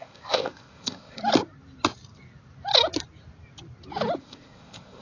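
Grey francolin giving a series of short calls, about five, spaced roughly a second apart.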